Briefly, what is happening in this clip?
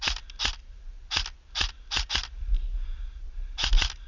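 Airsoft rifle shots: a string of sharp snapping clicks fired singly and in quick runs, irregularly spaced.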